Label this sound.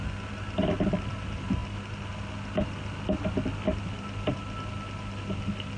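soldering iron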